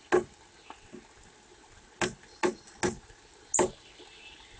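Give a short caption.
Eurasian nuthatch at a wooden seed tray: sharp, irregular knocks on the wood as it hops about and pecks at sunflower seeds.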